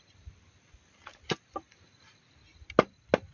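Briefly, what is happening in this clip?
Machete chopping into bamboo: a handful of separate sharp knocks, spaced irregularly.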